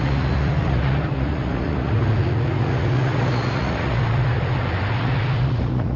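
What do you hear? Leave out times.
Kawasaki ZX-14R inline-four engine running under a rider's throttle through a run of curves, its pitch rising and falling, with several sudden drops in pitch as gears change. Rushing wind on the microphone swells and fades with speed.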